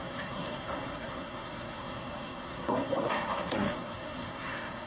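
Handling clicks and one sharp metallic knock about three and a half seconds in, as a Morse taper 2 live centre is pushed into the quill of a Schaublin 102 lathe's tailstock.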